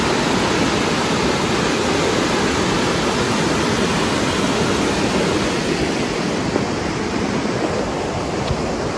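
Mountain river rushing steadily: an even wash of water noise.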